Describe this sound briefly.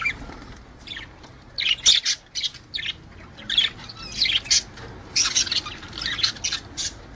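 Several budgerigars chattering: quick warbles, chirps and squawks in runs with short lulls. This is the courtship and breeding chatter of budgies.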